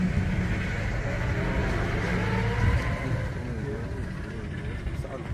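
A car's engine running close by, a low rumble that eases off about halfway through, with faint voices underneath.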